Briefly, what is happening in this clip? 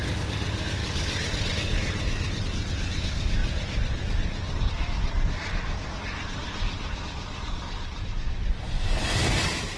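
Double-stack intermodal freight cars rolling past close by, wheels clattering over the rail with some squealing on the curving shoofly track.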